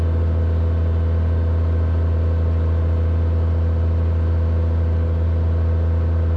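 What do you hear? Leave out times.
New Holland T7030 tractor's six-cylinder diesel engine running steadily, powering the hydraulics as the Beco Carrier hooklift trailer tips its container.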